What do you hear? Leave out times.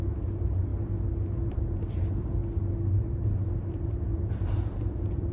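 Steady low background hum with two faint fixed tones in it, broken by a few faint short ticks.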